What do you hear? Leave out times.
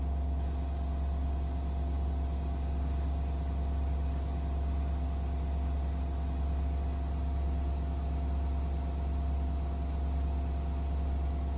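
Gorenje WNEI front-loading washing machine spinning steadily and smoothly at 1400 rpm: a loud, even deep hum with a fainter steady whine above it.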